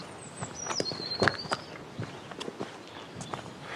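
Footsteps on gravel, irregular steps, the loudest about one and a half seconds in. A thin high whistle that steps down in pitch runs through the first two seconds.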